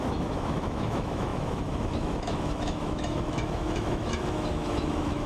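Honda CBR sport bike engine running at speed under heavy wind noise on the onboard camera microphone, its note steady.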